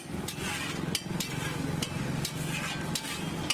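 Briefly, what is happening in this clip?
Long flat metal spatula scraping and tapping on a large iron griddle as it spreads an egg mixture.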